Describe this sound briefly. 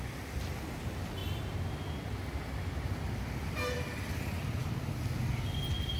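Busy city street traffic.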